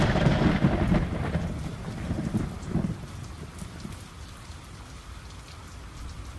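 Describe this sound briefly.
Steady rain falling.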